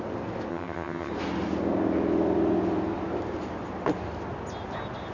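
A block is set down on the cold frame's wooden edge with a single sharp knock about four seconds in. Under it runs a steady low hum that swells and fades in the middle.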